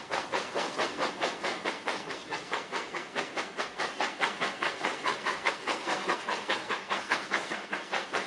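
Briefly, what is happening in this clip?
Steam locomotive working hard.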